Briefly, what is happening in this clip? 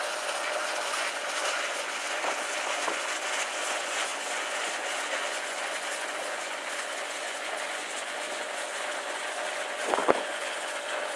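Viksund motor sailor under way close by: its engine runs steadily under the hiss and splash of its bow wave and wash.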